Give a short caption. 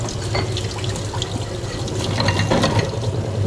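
Tap water running into a sink, with scattered clinks and knocks of cups and tools over a steady low hum.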